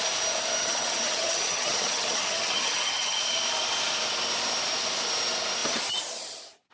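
Wen portable band saw running and cutting through steel tubing: a steady high-pitched whine over the hiss of the blade in the metal. It winds down and stops about six and a half seconds in, followed by a few faint clicks.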